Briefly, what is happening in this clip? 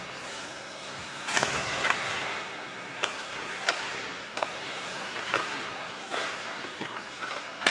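Ice hockey in play: skate blades scraping and carving on the ice, with sharp clacks of sticks and puck scattered through.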